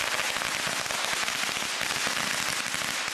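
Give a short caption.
A 1000-shot firecracker string going off.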